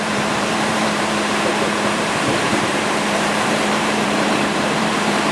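Concrete mixer truck running steadily while it discharges concrete down its chute: a constant engine hum under an even rushing noise.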